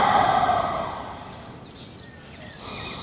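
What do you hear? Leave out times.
A person breathing slowly and deeply in a resting stretch: three long, soft breaths.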